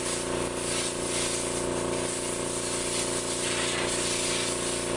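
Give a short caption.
Compressed-air blowgun hissing as it blows dirt out of a car's A/C condenser and oil cooler, over a steady hum.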